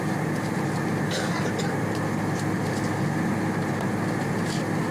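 Boeing 747-400's jet engines at take-off power heard from inside the cabin: a steady roar, with a few brief clicks.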